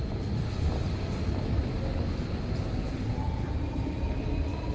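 Hankyu 8000 series electric train pulling out of the station: a steady low rumble, with a whine that rises in pitch from about three seconds in as it gathers speed.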